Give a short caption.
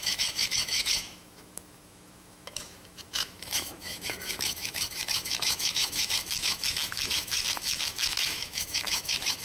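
Carbide router bit's flat face rubbed back and forth on a fine 1200-mesh (9 micron) diamond hone to refresh the cutting edge.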